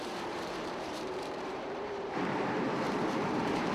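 Pavement late model race cars' V8 engines running at speed as the pack laps the track, a steady engine drone. The sound jumps suddenly louder about two and a half seconds in.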